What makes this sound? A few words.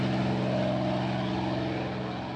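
propeller airplane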